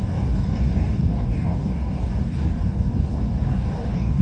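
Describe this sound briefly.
Airliner cabin noise: a steady low rumble of engines and airflow, with faint voices in the background.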